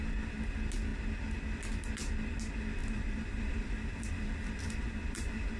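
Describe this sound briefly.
A steady low hum with a fainter higher drone over it, and light scattered clicks, about a dozen, spread unevenly through it.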